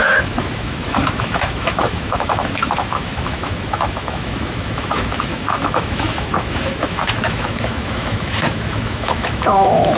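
Soft handling noises of doll clothes being pulled onto a doll: fabric rustling with many small, irregular taps and clicks.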